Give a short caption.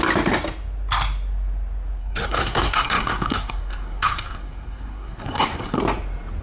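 Toy cars and their plastic and cardboard packaging being handled and unboxed.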